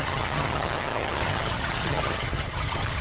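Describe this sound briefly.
Wind buffeting the microphone over the wash of sea waves against the rocks, a steady rushing noise with a deep rumble.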